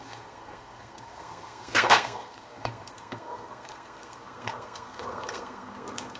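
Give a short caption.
Lock picks clicking and scraping inside a Master disc-detainer padlock as the discs are worked.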